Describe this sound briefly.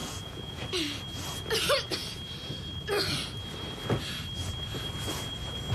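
A smoke alarm gives a continuous high-pitched tone in a smoke-filled flat during a fire.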